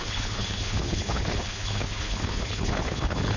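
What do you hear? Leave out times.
Tarot 650 quadcopter's electric motors and propellers whining steadily, as picked up by the GoPro mounted on the airframe. The motor tones shift in pitch now and then over a rushing noise.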